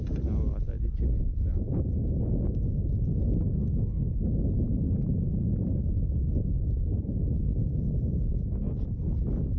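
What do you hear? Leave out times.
Wind buffeting a GoPro Hero5 Black's microphone: a loud, steady low rumble, with faint voices now and then.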